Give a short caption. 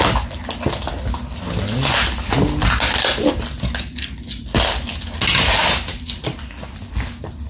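Cardboard shipping box and its packing tape being torn and pulled open by hand, in irregular bursts of tearing, crinkling and scraping.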